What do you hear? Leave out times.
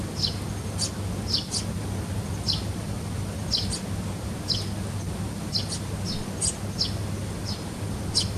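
Eurasian tree sparrows chirping.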